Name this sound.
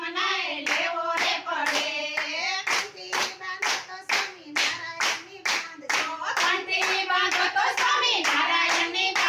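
singing and clapping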